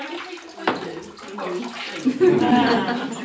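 Water splashing and gurgling in and around a ceramic jug held over a bowl of water, with a single sharp knock about half a second in.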